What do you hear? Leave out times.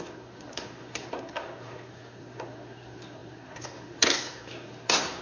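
Sharp clicks and snaps of hard plastic as a plastic bar and tube bracket for the ink-supply tubing are fitted inside an open inkjet printer. About five loud clicks come at irregular intervals, with lighter ticks and rattles between them.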